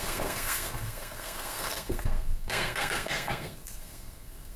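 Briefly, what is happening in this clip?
Heavy canvas fabric rustling and dragging across the sewing table as it is handled.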